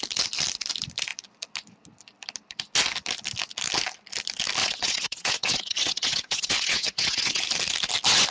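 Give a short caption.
Foil trading-card pack wrapper crinkling and tearing as it is ripped open by hand.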